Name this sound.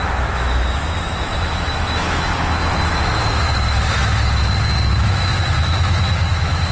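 steam locomotive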